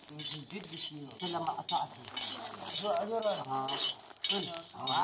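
Raw coffee beans being roasted in a long-handled metal roasting pan: rapid clinking and scraping of a metal stirrer against the pan and the beans as they are turned.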